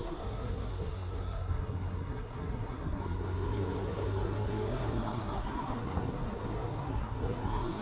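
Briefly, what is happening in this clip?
1999 Suzuki Hayabusa's inline-four engine running at road speed, mixed with heavy wind rush on the helmet microphone.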